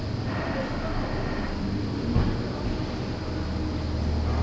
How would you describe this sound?
Soundscapes > Urban
Afternoon thunderstorm on a Filipino suburb. I made this recording at about 5:55PM, from the porch of a house located at Santa Monica Heights, which is a costal residential area near Calapan city (oriental Mindoro, Philippines), while a thunderstorm was coming. So, one can hear the neighbour’s daily life (activities and conversations), distant dogs and cicadas, the nearby church bell ringing (at #4:02), some vehicles passing by in the street, while the thunder is rolling and the rain coming. Recorded in August 2025 with a Zoom H5studio (built-in XY microphones). Fade in/out applied in Audacity.